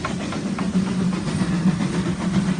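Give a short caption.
NGG16 Garratt steam locomotive passing close by at low speed.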